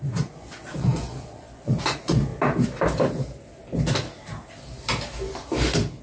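Chapati dough being mixed and kneaded by hand in a bowl on the countertop: irregular dull knocks and thuds, roughly two a second, as the bowl bumps against the counter.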